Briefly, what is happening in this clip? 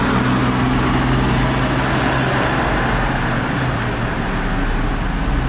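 Road traffic: a steady run of vehicle engine noise.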